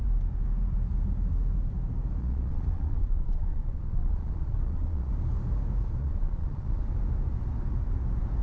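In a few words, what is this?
car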